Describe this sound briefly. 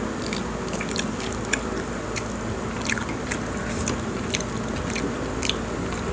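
Crispy pata being torn apart by hand and chewed close to the microphone: faint, scattered crackles and clicks from the brittle fried pork skin.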